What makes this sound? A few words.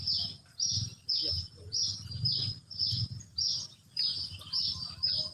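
bird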